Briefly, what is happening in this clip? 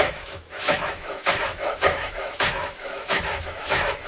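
Chef's knife chopping chives on a wooden cutting board.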